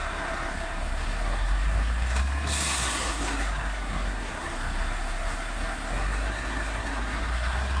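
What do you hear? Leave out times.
Scania tipper truck's diesel engine running with a deep, steady rumble.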